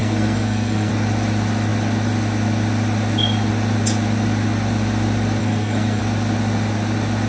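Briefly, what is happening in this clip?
A steady low motor hum.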